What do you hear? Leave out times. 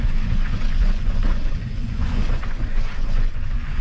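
Wind rumbling on a riding mountain biker's camera microphone, over tyre noise on a dirt trail. Scattered knocks and rattles come from the bike going over bumps.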